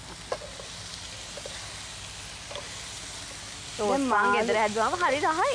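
Fish and vegetables sizzling steadily in a frying pan, with a few faint utensil ticks. A laugh comes at the start, and voices return about three and a half seconds in.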